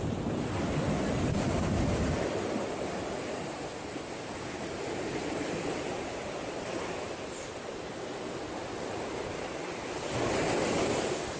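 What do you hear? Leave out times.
Small ocean waves breaking and washing up a sandy beach: a steady hiss of surf that swells louder each time a wave rolls in, several times over.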